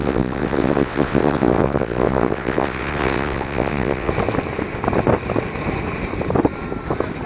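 Wind buffeting the microphone of a camera moving along a road, a low uneven rumble. A single sharp click comes about one and a half seconds in.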